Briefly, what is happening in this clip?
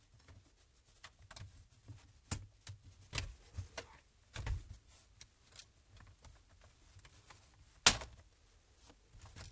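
Irregular plastic clicks, snaps and taps as an Acer Aspire V3-771G laptop keyboard is pried out of its retaining clips with a plastic pry tool and lifted away, with handling rattles between.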